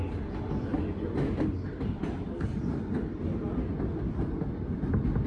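Kawasaki R160B subway train running between stations: a steady rumble with wheels clicking irregularly over rail joints.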